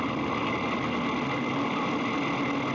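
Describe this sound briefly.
Dune buggy engine running steadily as the buggy drives along a rough dirt track, heard from the front of the buggy, a little louder in the latter part.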